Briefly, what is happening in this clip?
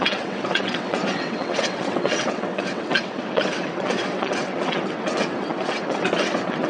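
Narrow-gauge steel flatcars, some loaded with logs, rolling past with their wheels clicking over the rail joints.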